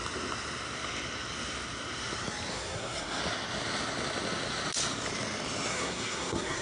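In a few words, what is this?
fireworks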